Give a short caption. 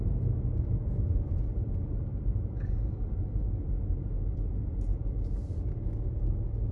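Steady low rumble of a car on the move, road and engine noise heard from inside the cabin.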